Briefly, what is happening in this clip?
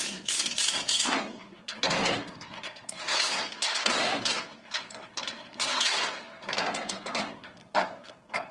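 Metallic rattling and clanking from a SELF chain load binder being worked on its chain.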